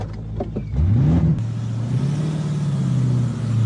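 Car engine revving: its note climbs about a second in, then holds steady at higher revs.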